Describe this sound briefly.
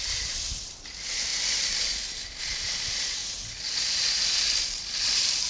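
A rake dragged again and again through a deep layer of in-shell hazelnuts spread out to dry, stirring them.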